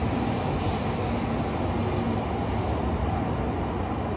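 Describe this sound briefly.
Kyushu Shinkansen 800 Series bullet train pulling out of the station: a steady electrical hum.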